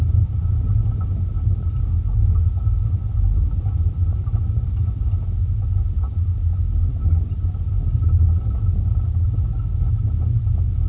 Contact mics attached to a ¾ inch (2 cm) in diameter metal cable of a cable railing fence on bluff overlooking Missouri River and Labadie Energy Center off of the Powerline Trail in Klondike Park. Low sounds. Best with headphones.